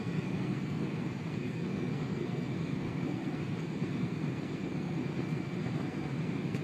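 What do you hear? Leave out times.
Boeing 747 cabin noise on approach: a steady, even rush of engine and airflow noise heard from a seat by the wing, low and unbroken, with no distinct events.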